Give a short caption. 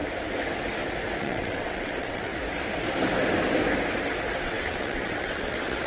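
Gentle waves from a calm sea washing onto the shore: a steady surf hiss.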